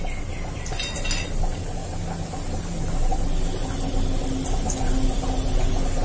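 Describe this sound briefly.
Black peppercorns and cumin seeds sizzling in hot ghee in an aluminium kadai, the tempering for ven pongal.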